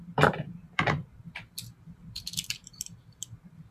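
Computer keyboard and mouse clicks picked up by a meeting participant's microphone: two louder taps about half a second and a second in, then a quick run of lighter clicks, over a faint low hum.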